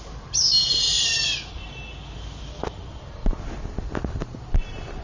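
A bird's harsh, shrill call lasting about a second, falling slightly in pitch. It is followed by a run of sharp clicks, with two louder knocks about three and a half and five seconds in.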